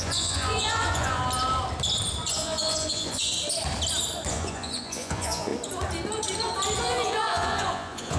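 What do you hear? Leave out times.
A basketball being dribbled on a wooden gym floor, with voices calling out across a large hall.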